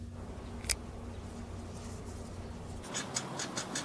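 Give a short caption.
Rubbing and scratching strokes in several separate stretches, quick and evenly repeated, after a quieter start broken by one sharp click, over a faint low hum.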